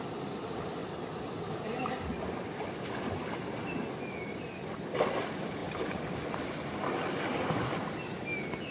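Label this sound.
river water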